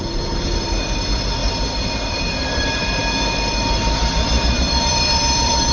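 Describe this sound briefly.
Two EMD GP10-1 diesel locomotives running light and drawing closer.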